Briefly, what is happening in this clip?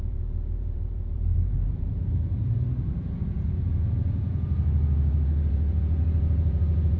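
Diesel engine and running gear of a KiHa 40 railcar heard from inside the car.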